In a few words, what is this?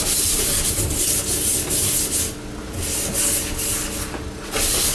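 scrubbing pad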